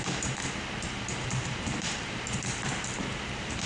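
Typing on a computer keyboard: scattered, irregular keystrokes with short pauses between them.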